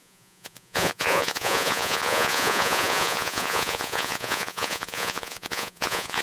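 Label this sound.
applause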